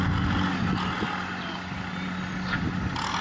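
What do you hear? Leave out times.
Diesel tractor engine working under load as it drives through deep mud.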